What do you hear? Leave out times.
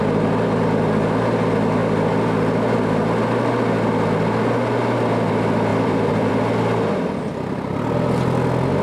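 A heavy vehicle's engine running steadily.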